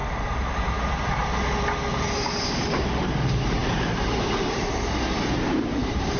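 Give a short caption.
A train passing along the track with rumbling wheel-on-rail noise and some squeal.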